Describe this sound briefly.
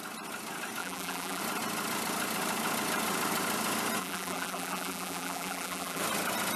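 A motor running steadily.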